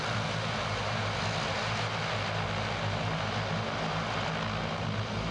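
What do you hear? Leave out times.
ATR 42-320's two Pratt & Whitney PW121 turboprops running at taxi power as the aircraft rolls along.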